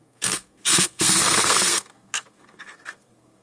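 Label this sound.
power drill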